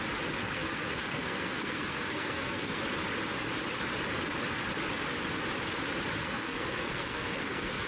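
Steady, even rushing noise with no distinct sounds in it, like flowing water or wind in the trees.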